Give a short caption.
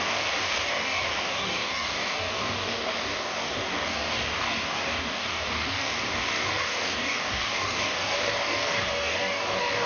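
O scale model trains running on the layout: a steady rumble of wheels and motors on the track.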